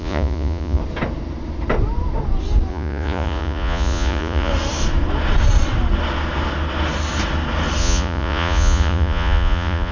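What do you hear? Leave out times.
Preserved JNR Class 9600 steam locomotive 49671, driven by compressed air, moving forward at walking pace: a hiss of air as it gets under way and a steady low rumble.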